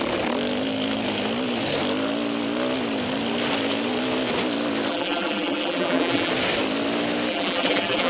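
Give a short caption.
Enduro motorcycle engine running under throttle.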